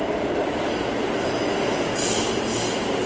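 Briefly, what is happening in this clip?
An R160 subway train pulling into a station: a loud rumble of steel wheels on rail with some clanking.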